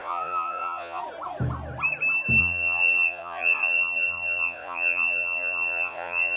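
Women ululating in a rapid, warbling chorus. From about one and a half seconds in, shrill whistle blasts repeat roughly once a second, and there are a couple of low thuds.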